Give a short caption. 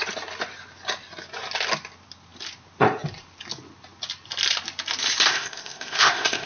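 A trading-card pack wrapper crinkling and tearing as it is opened, with the cards rustling against each other; irregular crackling with a few sharper snaps.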